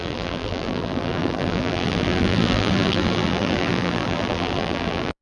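Wind rushing over the microphone with choppy sea water and waves, a steady noise that cuts off suddenly near the end.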